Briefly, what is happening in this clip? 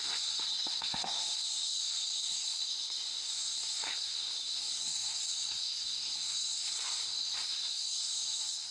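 Rainforest insect chorus.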